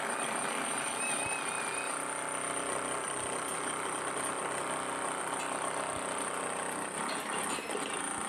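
Electric jackhammer chiselling old concrete: a loud, continuous hammering rattle with a steady high whine, breaking into separate knocks near the end.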